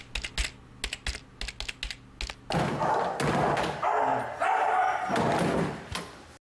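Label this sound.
dog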